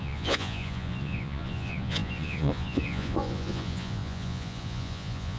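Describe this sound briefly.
Seven iron striking a golf ball on a full approach swing.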